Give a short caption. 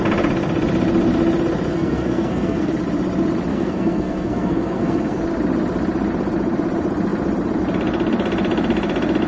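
Steel inverted roller coaster's chain lift hill hauling the train up: a steady, loud mechanical rattle with fast clicking from the chain and anti-rollback.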